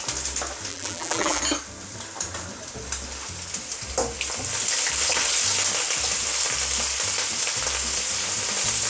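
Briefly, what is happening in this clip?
Sliced green chilies, ginger and garlic sizzling as they fry in hot oil and ghee in a non-stick wok, stirred by hand.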